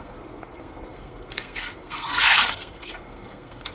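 Knife blade slicing through a sheet of paper: a short papery hiss about one and a half seconds in, then a longer, louder slicing hiss about two seconds in, and a brief rustle near the end.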